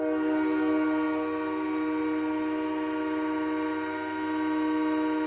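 Tucson Roadrunners' arena goal horn sounding one long, steady blast of several tones at once, starting a moment in.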